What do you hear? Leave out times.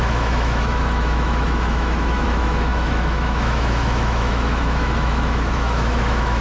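Diesel engine of a UTB U650 tractor running steadily under load, heard inside the cab, while it pulls a Zmaj Zemun 223 corn picker through the rows. A steady high whine sits over the engine's low drone.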